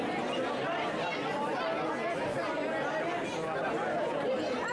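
Crowd chatter: many people talking at once around a boxing ring in a large hall, with no single voice standing out.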